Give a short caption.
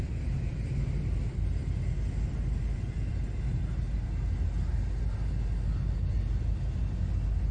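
Double-stack intermodal container train rolling past at close range, the wheels on the rails making a loud, steady low rumble.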